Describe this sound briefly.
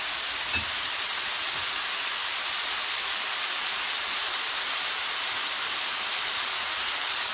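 Sliced courgette, mushrooms and sweet peppers sizzling steadily in hot grapeseed oil and sauce in a frying pan.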